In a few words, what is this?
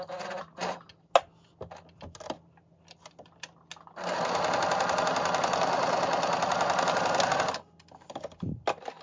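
sewing machine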